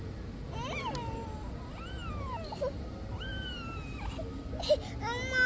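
A toddler crying in short, rising-and-falling wails, breaking into a louder, longer wavering cry near the end.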